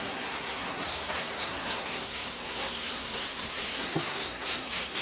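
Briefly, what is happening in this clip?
Hand wet-sanding a painted car fender with 400-grit wet or dry sandpaper.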